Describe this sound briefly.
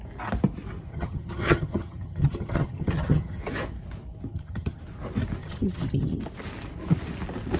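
Cardboard product box being pried and torn open by hand: irregular scraping, rustling and tearing of paperboard.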